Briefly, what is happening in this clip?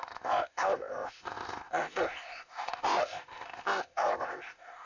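Rottweiler barking in repeated bouts, mixed with growling, with a few short pauses between bouts.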